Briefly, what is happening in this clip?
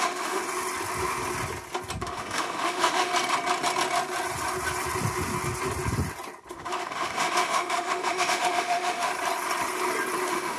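Manual push reel lawn mower rolling over grass, its spinning reel blades whirring and clattering rapidly against the bed knife as they cut.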